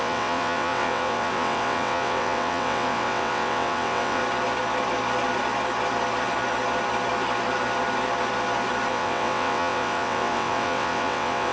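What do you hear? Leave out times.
A film projector running: a steady mechanical whir and hum that does not change.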